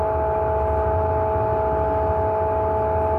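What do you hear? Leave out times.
A steady machine hum: several held mid-pitched tones over a low rumble, unchanging throughout.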